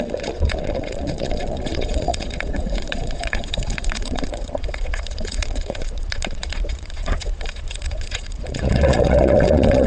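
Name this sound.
air bubbles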